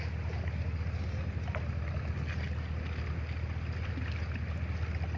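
A small boat's engine running steadily with a low, fast throb.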